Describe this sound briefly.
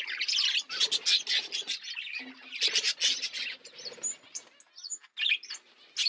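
A flock of budgerigars chattering and warbling without pause, a dense mix of quick chirps, squawks and short clicks.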